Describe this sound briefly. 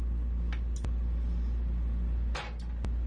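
A steady low rumble, with several light clinks and knocks of a utensil against a ceramic bowl as food is spooned into it.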